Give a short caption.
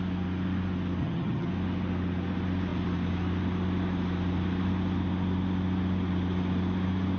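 Claas Xerion 3800 tractor engine running at a steady speed, with a steady high whine above the engine note.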